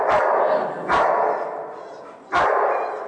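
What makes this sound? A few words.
dog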